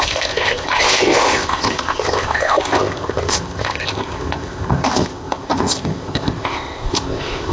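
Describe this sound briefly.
A hooked spotted seatrout thrashing and splashing at the water surface during the fight, in several separate bursts.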